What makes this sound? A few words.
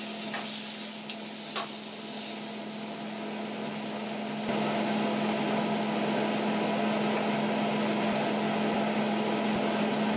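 frying pan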